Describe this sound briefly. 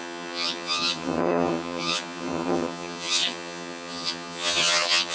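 Birds chirping over and over, with a faint steady hum underneath.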